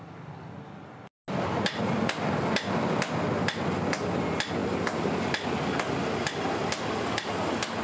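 Two sledgehammers striking a red-hot steel axe head on an anvil in turn, in a steady rhythm of about two blows a second. The hammering starts about one and a half seconds in, after a quieter stretch of low steady noise.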